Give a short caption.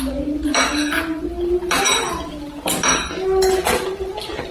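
Eating utensils clinking and scraping against bowls and plates during a meal, with frequent irregular sharp clinks.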